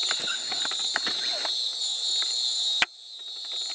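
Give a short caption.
Night insect chorus in tropical rainforest: a steady, shrill, high-pitched drone.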